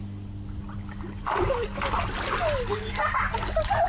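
Water splashing and sloshing in an inflatable hot tub as children move about in it, starting about a second in and going on irregularly.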